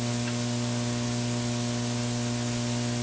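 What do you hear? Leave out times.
Steady electrical mains hum: a low, even buzz with a stack of overtones that does not change.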